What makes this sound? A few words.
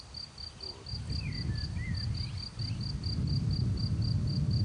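cricket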